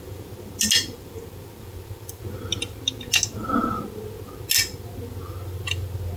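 Handling noises from a 1:64 diecast Hummer H1 model being turned in the fingers: a few short, sharp clicks and taps, the loudest about half a second in and near four and a half seconds in, with near silence between them.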